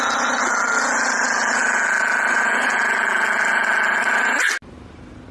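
Pomeranian making one long, steady vocal noise that holds the same pitch for nearly five seconds, then cuts off abruptly.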